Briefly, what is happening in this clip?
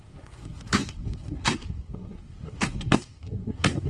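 Volley of shotgun blasts from several hunters firing together, about eight shots in quick uneven succession, some close pairs.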